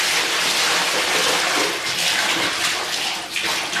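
Water spilling over the rim of a brim-full bucket and running into a bathtub as a balloon is pushed under, with some sloshing. The rush thins out about three and a half seconds in.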